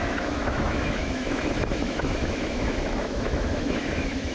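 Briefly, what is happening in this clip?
Wind buffeting the microphone, with the rumble and rattle of a mountain bike rolling over rough, rocky trail.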